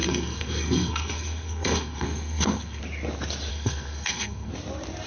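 Plastic toy cars being handled: a few sharp clicks and knocks, roughly a second apart, the last one the sharpest.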